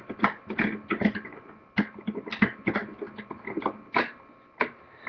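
Quick, irregular light clicks and taps of hands handling a lipstick and twisting off its top, with a louder click near the end.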